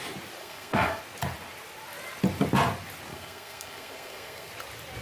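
Knife chopping grilled meat on a cutting board: one sharp chop about half a second in, a lighter one soon after, then a quick run of three chops around two and a half seconds in.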